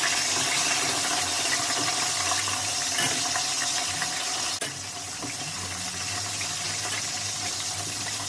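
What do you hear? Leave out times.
Masa quesadillas frying in hot oil: a steady sizzle.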